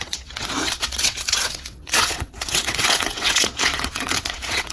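A MetaZoo trading-card booster pack's foil wrapper being torn open and crinkled by hand: a run of crackling tears and crinkles, loudest about two seconds in and again several times a second or so later.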